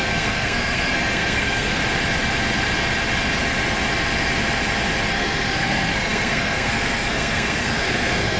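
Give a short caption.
Helicopter cabin noise: the turbine engine and rotor run steadily, with a constant high whine over a loud rushing drone.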